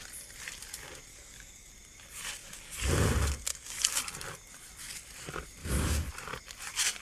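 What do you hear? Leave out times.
Gaur feeding right at the camera.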